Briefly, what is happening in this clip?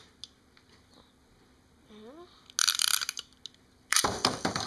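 Two short rustles.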